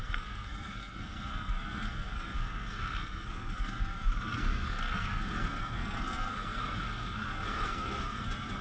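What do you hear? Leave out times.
Dirt bike engine running as the bike is ridden along a rough dirt trail, heard from on the bike itself.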